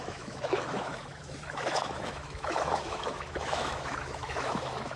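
Water splashing and lapping at a sandy river shore, uneven, with scattered soft knocks and splashes.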